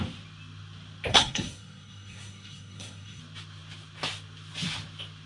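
Microwave oven door pushed shut with a click, followed by a few more knocks and clicks, the loudest about a second in. A steady low hum runs underneath.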